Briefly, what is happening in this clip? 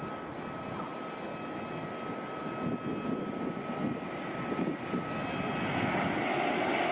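Boeing 767-300ER twin jet engines: a steady high whine at low power.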